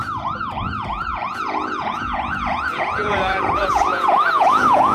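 Emergency-vehicle siren in a fast yelp, its pitch sweeping up and down about three times a second.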